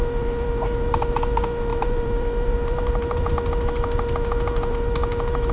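Light, quick clicks of computer keys: a few about half a second in, then a fairly even run of about four a second through the second half, over a steady hum.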